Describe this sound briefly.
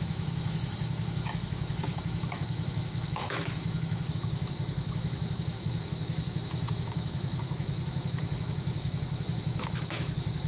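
Motorcycle engine idling steadily.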